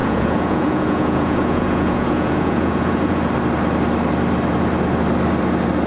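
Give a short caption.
Ford 6.4L Power Stroke V8 diesel in a bucket truck running at idle.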